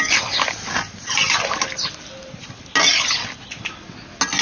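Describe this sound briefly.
A metal ladle stirring and scraping against an aluminium kadai, turning semolina laddoo balls in hot syrup that sizzles faintly beneath.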